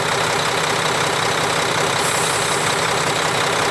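2007 Mack Granite CV713 dump truck's turbocharged diesel engine idling steadily, heard close up in the open engine bay. It runs smoothly and evenly, with no misses or knocks.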